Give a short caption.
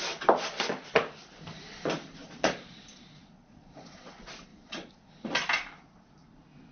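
Hands working on a bicycle wheel, tyre and parts: irregular clicks, knocks and rustling.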